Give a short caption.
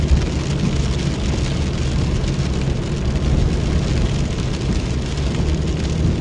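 Steady low rumble of a vehicle driving in heavy rain, heard from inside the cabin, with rain on the roof and windows.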